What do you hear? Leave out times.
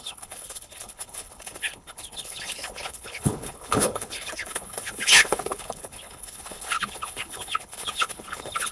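Broiler chickens clucking while they feed.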